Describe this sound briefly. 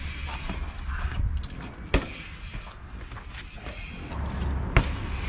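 Street trial bike, a Specialized P.Trials, hopping on stairs.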